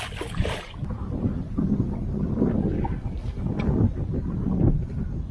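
Wind buffeting the microphone in a low, uneven rumble, with a short burst of noise just after the start and scattered light knocks and clicks of fishing gear being handled.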